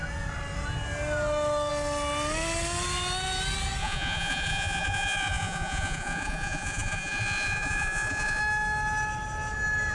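Brushless electric motor and small propeller of a model RC F-22 Raptor jet whining in flight, its pitch rising about two and a half seconds in and then holding steady. Wind rumbles on the microphone underneath.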